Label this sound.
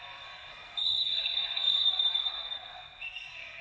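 voices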